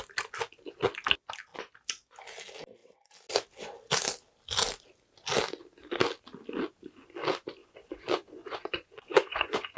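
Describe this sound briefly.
Close-miked crunching and chewing of a batter-fried jumbo shrimp.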